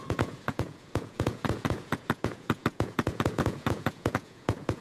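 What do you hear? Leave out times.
Fireworks.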